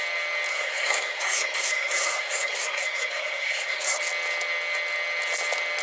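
Fine-tip marker drawing on sketchbook paper: a run of short, high, hissing scratches, one for each stroke of the pen, some in quick succession and some spaced out.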